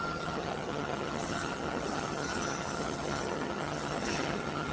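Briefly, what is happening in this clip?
Steel roofing-sheet roll forming machine running, a coated steel sheet being pressed into a ribbed profile through its roller stations: a constant mechanical running noise with a thin steady whine.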